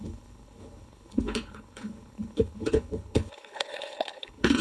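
Hands handling insulated control wires at a plastic contactor block: scattered light clicks and rustles.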